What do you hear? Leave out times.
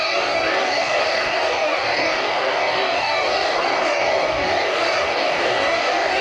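Lockheed L-1011 TriStar's Rolls-Royce RB211 turbofans running as the airliner taxis: a steady jet whine with several high tones held throughout.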